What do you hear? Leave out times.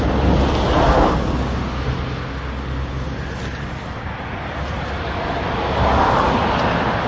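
Road traffic passing close by.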